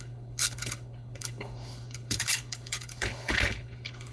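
Light metallic clicks and clinks from a metal electrical box and its wires being handled, with a few louder knocks about two and a half and three and a half seconds in. A steady low hum runs underneath.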